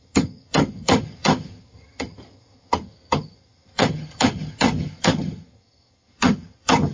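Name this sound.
chopping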